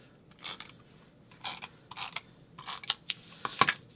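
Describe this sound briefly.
Scrapbook paper rustling and scraping in short strokes as pieces are handled, slid and pressed down.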